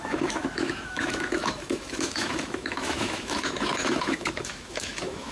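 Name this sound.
makeup containers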